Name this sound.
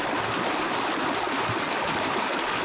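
stream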